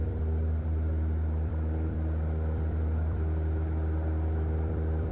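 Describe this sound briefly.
Cessna 172's piston engine and propeller at takeoff power, heard from inside the cabin: a loud, steady drone with a strong low hum and a stack of overtones, unchanging through the takeoff and climb-out.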